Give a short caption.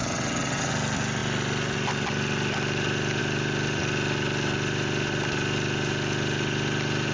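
Tecumseh H30 3 hp single-cylinder side-shaft engine running steadily at low speed while its carburetor's slow-speed (idle mixture) screw is turned with a screwdriver.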